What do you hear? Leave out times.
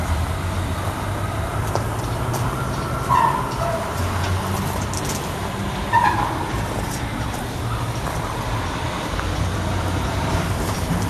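Steady low rumble of road traffic, with a few faint chirps.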